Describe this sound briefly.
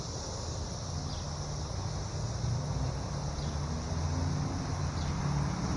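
Steady insect chirring over the trickle of a small rock fountain's water spilling down its tiers.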